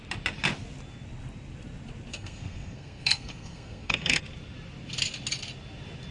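White ceramic saucers and soup bowls clinking as they are set down on a steel counter and stacked together: a series of short sharp clinks in small clusters, over a steady low background rumble.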